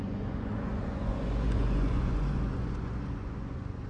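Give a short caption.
A car engine running at low revs.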